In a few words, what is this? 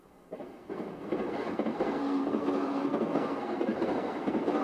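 train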